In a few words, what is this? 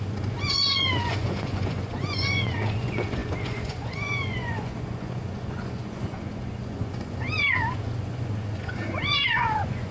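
kitten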